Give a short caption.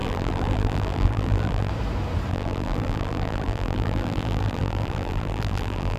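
Steady city street traffic: a low, even rumble of passing vehicles.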